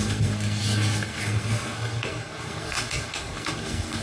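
A sheet of paper being folded and creased by hand, with a handful of short, crisp rustles and crackles, mostly in the second half, over a faint steady low hum.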